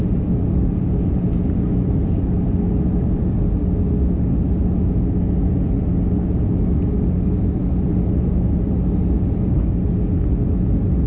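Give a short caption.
Airliner cabin noise heard from a window seat beside the jet engine on the approach to landing: a steady, loud rumble of engine and rushing air.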